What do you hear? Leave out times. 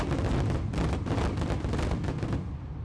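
Star mine barrage of aerial firework shells: rapid, overlapping bursts and booms that thicken into a continuous wall of explosions.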